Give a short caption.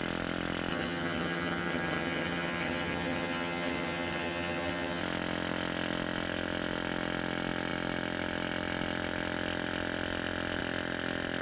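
Pneumatic air hammer (air chisel) hammering without a break on a steel socket set on top of a copper ground rod, driving the rod into the ground.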